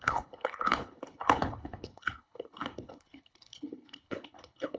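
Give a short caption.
Dry chalk being bitten and chewed, crunching loudly between the teeth.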